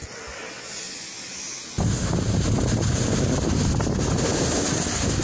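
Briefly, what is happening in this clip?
Wind rushing over the microphone together with the hiss of snowboards sliding on packed snow.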